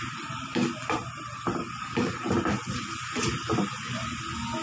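Chicken pieces sizzling in a wok while a wooden spatula stirs them, scraping and knocking against the pan at irregular intervals about every half second.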